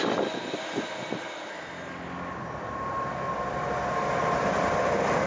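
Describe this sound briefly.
A long intermodal container freight train rolls past close by, its wagon wheels clattering over the rail joints.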